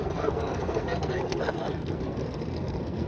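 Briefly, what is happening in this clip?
Automatic car wash foam brushes and cloth strips scrubbing and slapping against the car's windshield and body, heard from inside the car.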